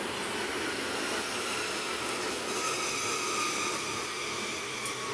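Steady low rumble of a running vehicle engine, with a whine that comes in about two and a half seconds in and dips slightly in pitch near the end.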